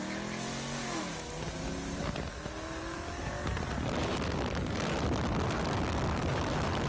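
Muscle car engine accelerating hard from a stop, its pitch climbing, dropping at a gear shift about one and a half seconds in, then climbing again. From about three and a half seconds in, a loud rush of wind and engine noise takes over as the car gathers speed.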